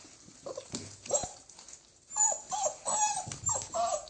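Five-week-old French x American hound puppies giving short whining calls as they tussle over a piece of meat: a couple about a second in, then a quick run of them through the second half.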